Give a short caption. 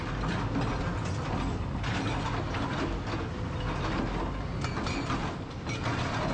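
Hydraulic rock breaker on a Kobelco excavator hammering stone in a dense, rapid clatter, over the steady rumble of the excavators' diesel engines.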